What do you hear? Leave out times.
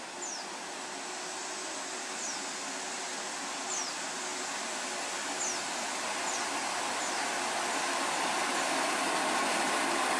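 Mercedes-Benz 1626 coach's diesel engine and tyres running as the bus approaches, growing steadily louder. A few short, high, falling chirps sound now and then over it.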